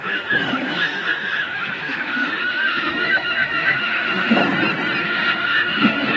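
A flock of birds calling over one another in a dense, chattering chorus that cuts off suddenly near the end.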